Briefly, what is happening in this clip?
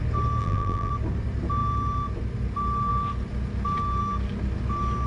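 A semi truck's diesel engine idles with a steady low rumble.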